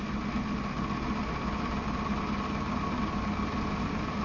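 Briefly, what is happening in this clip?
Three small fan motors spinning the mirrors of a homemade laser Lissajous machine: a steady hum with a higher whine.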